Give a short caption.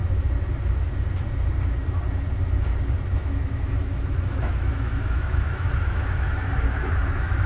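Interior running noise of a Yongin EverLine light rail car (Bombardier ART 200) pulling out of a station.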